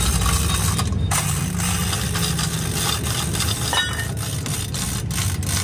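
Steady low engine hum under scattered metallic clinks and knocks of steel tools and a hoist chain being handled, with a short metallic ring about three and a half seconds in.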